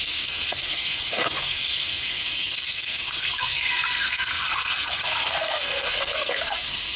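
Water poured from a plastic pitcher into an empty nonstick pot, splashing and gurgling as the pot fills. The pour stops suddenly near the end.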